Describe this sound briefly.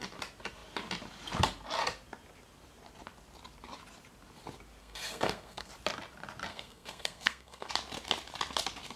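Crinkling and rustling of plastic packaging and a paper leaflet being handled, in irregular bursts with sharp crackles and clicks and short quiet gaps between.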